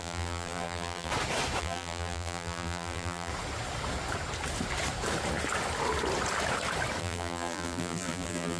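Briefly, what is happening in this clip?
Chickens clucking.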